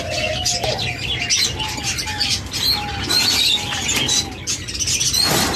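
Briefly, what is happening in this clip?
Caged ringneck doves cooing in short, repeated low notes, with high chirps from smaller birds.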